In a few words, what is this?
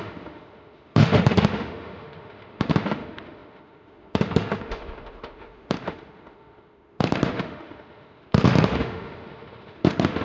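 fireworks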